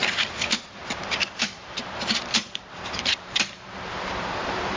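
Hinged plastic flip segments of a seven-segment scoreboard digit being flipped over by hand: a run of light clicks with four sharp snaps about a second apart, over a steady background rush.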